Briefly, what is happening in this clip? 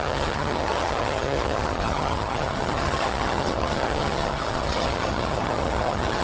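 Twin Garrett TPE331 turboprop engines of an Ameriflight Fairchild SA-227AT Expediter running as the aircraft taxis and turns onto the runway: a steady propeller and engine drone.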